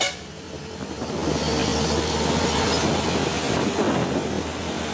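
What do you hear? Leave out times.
Heavy truck's diesel engine running as it passes, with road noise.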